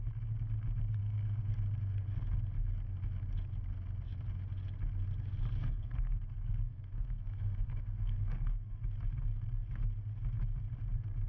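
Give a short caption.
Motorcycle engine running steadily as the bike is ridden.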